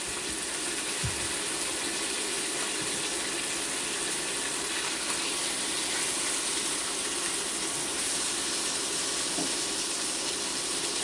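Bacon frying in a pan, a steady sizzling hiss, with a sharp clink of a utensil right at the start.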